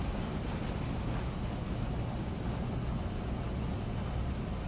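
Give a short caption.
Rice combine harvester running steadily while cutting: a constant engine drone under a broad, even rushing noise from the machine.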